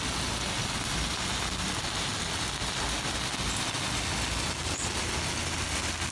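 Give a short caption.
Shrimp, spaghetti noodles and a fried egg sizzling on a hot Blackstone flat-top griddle.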